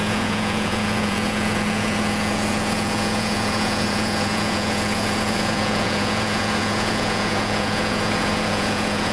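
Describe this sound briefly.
Helicopter's engine and rotor noise heard inside the cabin in flight: a loud, steady drone with a constant hum.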